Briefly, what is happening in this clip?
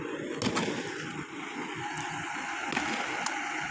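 SANY truck-mounted concrete boom pump running steadily, its engine and hydraulics giving an even mechanical noise, with a few sharp knocks.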